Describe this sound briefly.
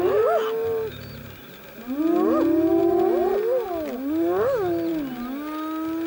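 A chorus of spotted hyenas calling over one another without a break: wavering, sliding calls.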